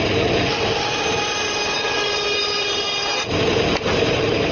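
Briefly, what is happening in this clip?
A few light clicks and taps of hands handling a marking tool and a board.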